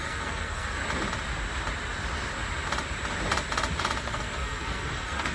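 Passenger train carriage running noise heard from inside the cabin: a steady low rumble with a hiss of rolling noise and scattered faint clicks.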